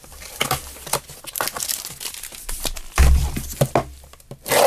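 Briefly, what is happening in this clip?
Clear plastic shrink-wrap being torn and crinkled off sealed trading-card hobby boxes, in a quick run of sharp crackles. Three dull thumps.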